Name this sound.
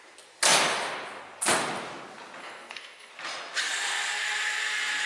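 power drill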